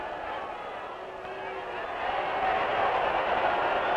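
Arena crowd noise from a wrestling audience: many voices murmuring and calling out, growing louder through the second half. It is heard through a thin, band-limited 1950s optical film soundtrack.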